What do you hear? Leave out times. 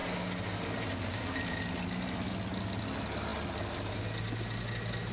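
An old car's engine running as the car drives.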